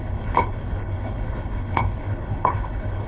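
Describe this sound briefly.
Metal fork clinking against a ceramic salad bowl.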